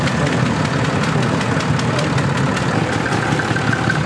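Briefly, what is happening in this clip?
Vintage Fordson tractor engine idling steadily, with a fast, even firing beat.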